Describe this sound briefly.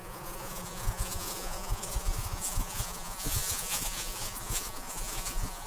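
Footsteps through tall grass and brush.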